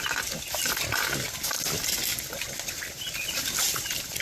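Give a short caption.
Young wild boars grunting as they feed, among many short irregular clicks and rustles.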